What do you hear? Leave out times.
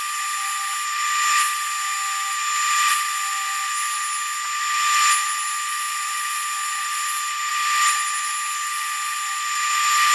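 Corded electric drill with a sanding disc power-sanding a black locust bowl spinning on a lathe.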